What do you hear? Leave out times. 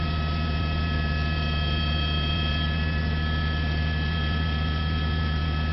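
A steady low hum with a few faint, steady high whining tones above it and no other events. It is a constant background drone on the broadcast audio.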